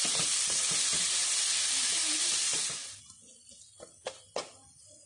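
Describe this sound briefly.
Chopped onion and ginger-garlic paste frying in hot oil on a tawa, sizzling loudly as a steel spoon stirs them.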